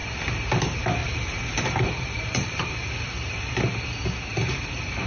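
Spatula tapping and scraping against a frying pan as pieces of sea cucumber are stirred, giving a run of irregular light knocks.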